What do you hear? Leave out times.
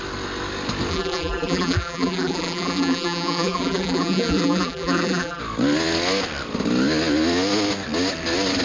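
Off-road dirt bike engine revving hard under the rider, its pitch climbing and falling again and again with throttle and gear changes.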